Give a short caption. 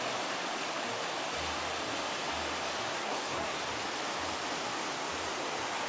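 Mountain stream cascading over rocks: a loud, steady rush of water.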